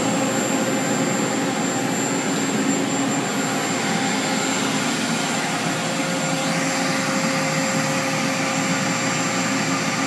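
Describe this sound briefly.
Steady whirring hum of running machinery, pumps and cooling fans.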